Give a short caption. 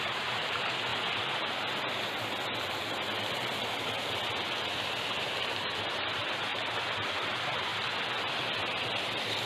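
Mountain stream rushing over boulders.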